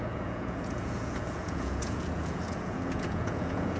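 Car driving slowly, its engine and road noise a steady low hum heard from inside the cabin.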